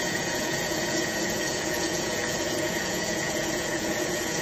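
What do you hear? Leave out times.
Toilet tank refilling through a newly installed fill valve: a steady rush of water.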